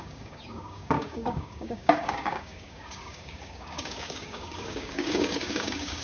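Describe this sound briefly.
A few knocks and clatters.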